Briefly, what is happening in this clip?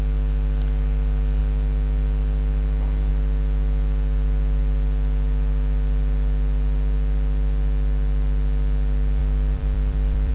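Steady electrical mains hum: a low 50 Hz buzz with a row of higher overtones, unchanging throughout, with a few faint clicks.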